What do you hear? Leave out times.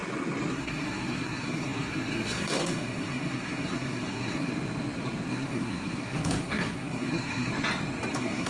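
Steady hum of gas burners on a kitchen stove, with a faint whine, and a few sharp knocks of wooden chopsticks against a steel pot.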